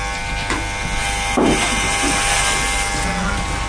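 Electric hair clippers running with a steady buzz, with a single sharp knock about one and a half seconds in.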